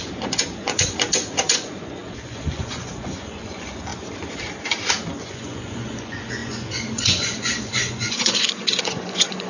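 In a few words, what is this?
soldering gun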